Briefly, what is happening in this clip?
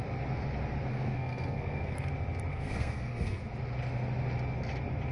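Scania K320UB city bus on the move, heard from inside the passenger cabin: a steady low hum from the rear-mounted five-cylinder diesel engine, with road noise.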